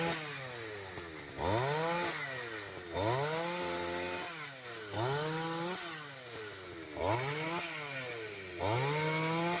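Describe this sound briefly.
Chainsaw cutting mù u (tamanu) wood.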